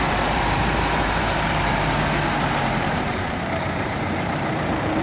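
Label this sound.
telehandler engine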